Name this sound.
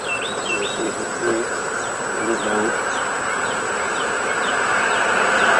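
insect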